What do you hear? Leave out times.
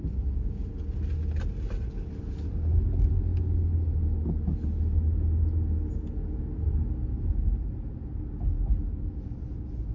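Car road noise heard from inside the cabin while driving on wet pavement: a steady low rumble of engine and tyres with a swell of tyre hiss now and then.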